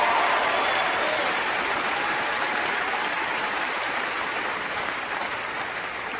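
Congregation applauding, the clapping fading steadily away.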